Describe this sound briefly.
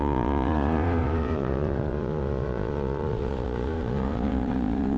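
Aprilia Tuono 660's parallel-twin engine at track pace, its pitch repeatedly climbing as it pulls through the gears and falling back on shifts and braking, with wind rush over the microphone.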